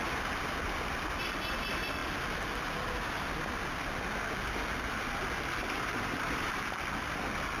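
Steady road traffic noise from cars and a van driving past through a wide city intersection.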